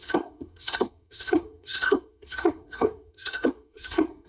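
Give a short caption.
Sugarcane rind being scraped off with a homemade scraper made from a hacksaw blade.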